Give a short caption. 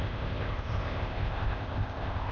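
Boeing 777-300ER's two GE90-115B turbofans spooling up for the takeoff roll: a deep rumble growing steadily louder.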